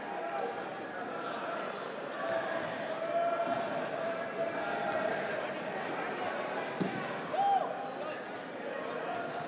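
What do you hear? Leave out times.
Dodgeball game in a gym: rubber dodgeballs smacking and bouncing off the hard floor at irregular intervals, over continuous indistinct shouting and chatter from players and spectators.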